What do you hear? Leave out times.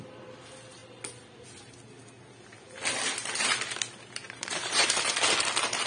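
A soft thump as bread dough drops from the bowl onto a wooden board.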